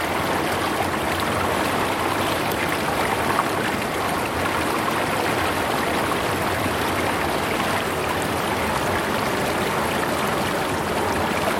種瓜坑, 成功里, 埔里鎮 - Rivers and stone
Brook, In the river, stream
Zoom H2n MS+XY